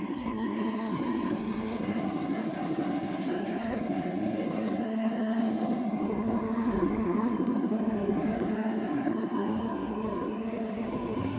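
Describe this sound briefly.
Simulated truck engine sound from the RC Ural 4320 model's Das Mikro TBS Mini sound module, played through its small onboard speakers: a steady engine running note, with no deep bass, growing gradually louder as the truck drives closer.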